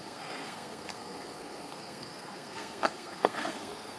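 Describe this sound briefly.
Steady high-pitched chorus of insects buzzing in the surrounding vegetation.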